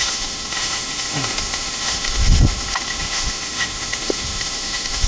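Steady hiss and sizzle of a camping gas canister stove cooking a pot of casserole, with a low knock and a sharp clink of a utensil about two to two and a half seconds in.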